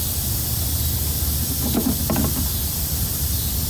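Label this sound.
handling noise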